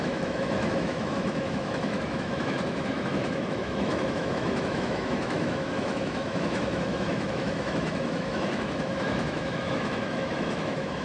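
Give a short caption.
Empty covered hopper cars of a potash freight train rolling past at high speed, with a steady loud rumble and clatter of wheels over the rails. Steady ringing tones run through the noise.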